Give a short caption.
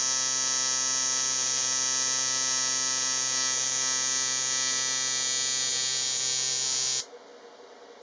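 AC TIG welding arc on 3 mm aluminium: a loud, steady buzz while a bead is laid with filler rod.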